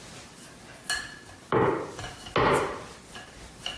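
Wooden rolling pin knocking against a wooden cutting board while rolling out cookie dough: two loud wooden knocks in the middle, under a second apart, with fainter clicks about a second in and near the end.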